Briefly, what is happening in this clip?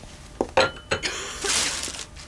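Scattered clicks, clinks and knocks of small objects being handled.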